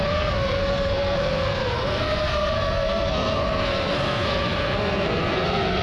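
FPV drone's motors and propellers whining with a steady high pitch that dips briefly about one and a half seconds in and rises and falls with the throttle; a second, lower motor tone slides in near the end.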